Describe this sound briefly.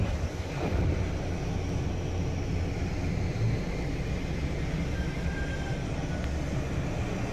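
Steady low rumble of a vehicle, heard inside a minivan's cabin.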